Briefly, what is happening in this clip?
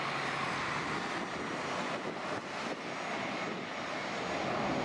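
Airbus A319's twin CFM56 turbofan engines at take-off thrust as the jet runs down the runway, lifts off and climbs away: a steady, loud jet engine noise with a high whine that slowly falls in pitch.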